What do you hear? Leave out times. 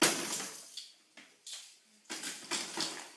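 Plastic toy bins banged and slid across a wooden floor.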